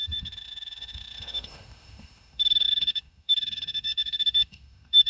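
Handheld metal-detecting pinpointer sounding a steady high-pitched alarm tone in four bursts as it is probed around the dug hole, signalling metal close to its tip. The first burst is fainter.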